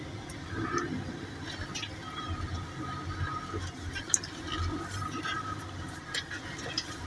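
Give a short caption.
Low, steady rumble of a vehicle moving slowly on a muddy dirt road, heard from inside the cab, with faint scattered clicks and rattles.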